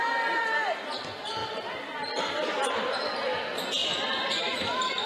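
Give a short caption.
Basketball being dribbled on a hardwood gym floor during live play, with sneakers squeaking and voices of players and spectators carrying in the large gym.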